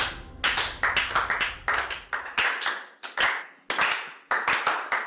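Thin applause from a small audience: a few people clapping, the single claps distinct and echoing a little, starting a moment in and going on steadily.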